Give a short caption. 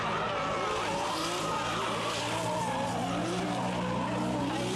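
Toyota Mark II and Mark X drift cars sliding in tandem. Their engines are held high in the revs, with the pitch wavering up and down as the throttle works, under a continuous screech of spinning, smoking tyres.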